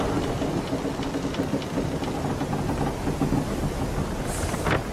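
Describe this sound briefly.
Sailing-ship ambience mix.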